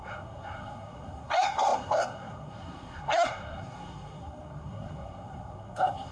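A small dog barking in short, high-pitched yips: three quick barks about one and a half seconds in, then one more about a second and a half later.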